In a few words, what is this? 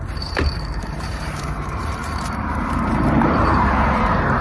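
car door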